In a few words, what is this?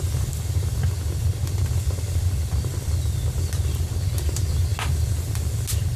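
starling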